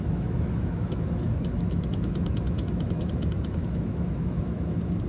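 Loud, steady low mechanical rumble with a steady hum in it. About a second in, a rapid run of light clicks, several a second, lasts about three seconds.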